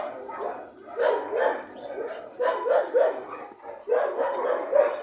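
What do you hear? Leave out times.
Several dogs barking and yelping over one another, a steady stream of short, overlapping barks.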